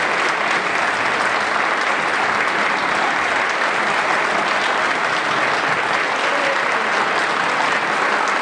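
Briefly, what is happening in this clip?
Large audience applauding: dense, steady clapping at an even level.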